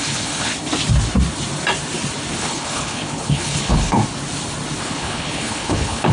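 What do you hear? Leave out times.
Tap water running steadily into a bathroom sink or tub as someone rinses his hair, with a few short knocks along the way.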